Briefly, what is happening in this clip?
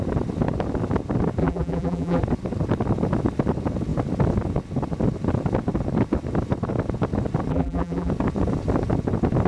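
Chevrolet 3500 truck engine running steadily at idle, heard up close at the front of the engine by its belt and pulleys.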